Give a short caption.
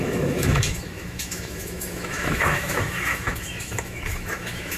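A wooden pull-out shelf on metal drawer slides being pushed and pulled, with plastic laundry baskets shifted and knocked.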